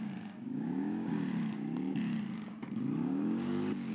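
Harley-Davidson V-twin motorcycle engine being revved through its exhaust: three throttle blips, the engine note climbing and falling back each time, the last one longer and higher, held for about a second before it drops.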